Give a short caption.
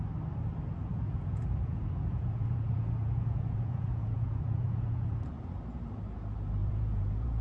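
Steady low rumble of outdoor background noise.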